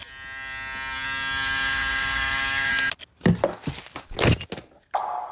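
Electric shaver buzzing at a steady pitch for about three seconds, swelling at first and then cutting off suddenly. A few sharp knocks and a short hiss follow.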